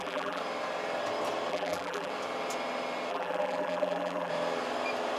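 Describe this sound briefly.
MZ775 tractor's engine and drivetrain running steadily, heard from inside the cab.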